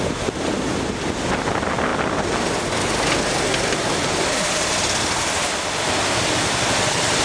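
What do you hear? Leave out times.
Go-kart engine running at speed, its pitch rising and falling through the corners, under heavy wind buffeting on the kart-mounted camera's microphone.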